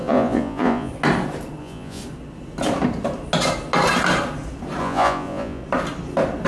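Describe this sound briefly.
Wooden spoon stirring a vegetable mixture in a nonstick pot: irregular scraping, with knocks of the spoon against the pot.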